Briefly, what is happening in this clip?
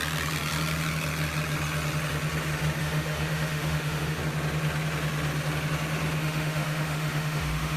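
Farmtrac tractor diesel engines running hard in a tractor tug-of-war pull.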